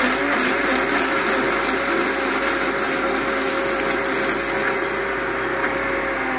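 High-speed blender running, pureeing soaked sea moss with its soaking water into a mix that is still too chunky. Near the end it is switched off and its whine falls in pitch as the motor spins down.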